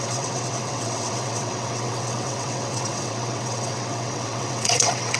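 Steady hum of a running fan, with two sharp knocks in quick succession about four and a half seconds in.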